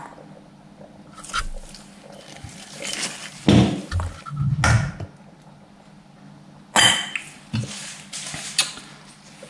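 Stainless steel ladle scraping and knocking against a stainless pot and canning funnel as thick salsa is ladled into a glass jar. Two sharp metal knocks stand out, one about four seconds in and one about seven seconds in.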